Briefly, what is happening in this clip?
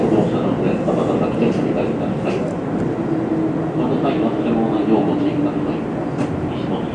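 Electric commuter train running on rails, heard from inside the cab.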